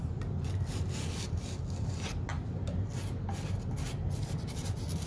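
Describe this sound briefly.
Metal putty knife scraping over a painted wooden panel, working wood filler into a joint.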